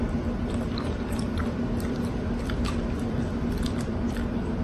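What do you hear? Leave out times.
A person chewing a Burger King taco with its fried, crunchy shell, with small scattered crunches and mouth clicks. A steady low hum runs underneath.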